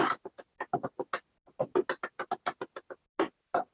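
Chalk tapping on a blackboard as a series of dots is dabbed in: about twenty quick, irregular taps, with a short pause about one and a half seconds in.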